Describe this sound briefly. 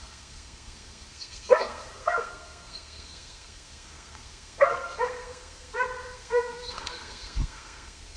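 Hunting dogs barking at a wild boar in strings of short, fairly high barks, in bouts of several barks with brief pauses.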